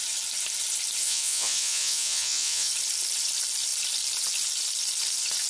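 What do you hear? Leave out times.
Hot ghee sizzling in a miniature black kadai.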